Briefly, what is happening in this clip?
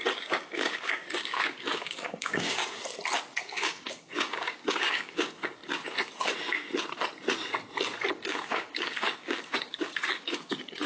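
A person chewing and crunching spicy kimchi with boiled pork.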